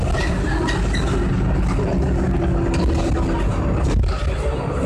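Interior of an Irisbus Agora V3 city bus under way: a steady low engine and road rumble, with a brief jump and then a dip in level about four seconds in.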